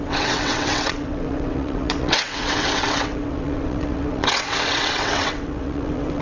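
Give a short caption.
Cordless power driver with a 6 mm hex bit spinning out the bolts of a 2.4 MultiAir engine's valve-actuator unit: a steady motor whine, broken by a few short pauses.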